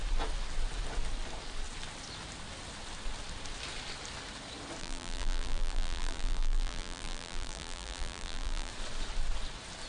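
Steak, sweet peppers and onions sizzling on a Blackstone flat-top griddle: a steady crackling hiss with scattered pops, over a low rumble that comes and goes.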